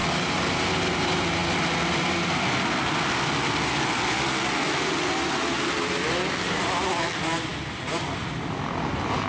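A pack of motocross bikes revving hard and accelerating off the start line together in a race start. The engine noise eases a little about six and a half seconds in, with individual bikes heard rising and falling in pitch as they shift.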